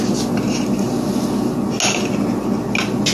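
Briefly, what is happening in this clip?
Table knife scraping and tapping: light scratching as it works through crumbly cornbread and cuts into butter.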